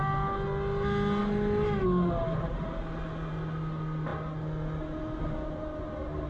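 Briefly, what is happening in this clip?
Ferrari 458 Spider's V8 engine running at moderate revs while driving.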